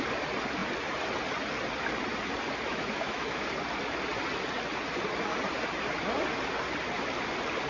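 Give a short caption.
Mountain valley stream rushing, a steady, even water noise.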